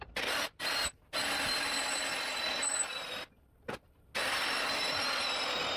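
Power drill boring a 13/64-inch hole for a rivet: a few short trigger blips, then two runs of about two seconds each with a steady high motor whine, separated by a short pause near the middle.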